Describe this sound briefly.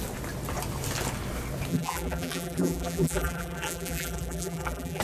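Eating sounds of several people chewing fried chicken wings: irregular wet lip smacks and mouth clicks, a few sharp ones scattered through.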